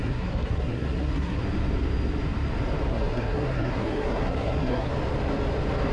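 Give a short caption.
Diesel railcar running steadily along the track: a continuous low engine and wheel rumble with faint steady tones on top.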